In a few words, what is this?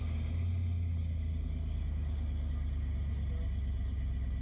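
truck engine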